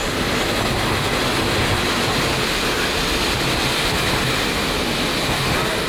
嘉義火車站, Chiayi City - At the station platform
At the station platform
18 April 2017, 15:46